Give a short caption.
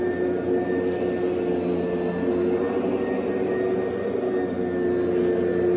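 Oreck XL Commercial upright vacuum cleaner running steadily as it is pushed back and forth over heavily soiled carpet, its pitch wavering slightly, with a few faint crackles of grit being sucked up.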